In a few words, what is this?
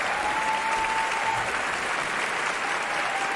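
audience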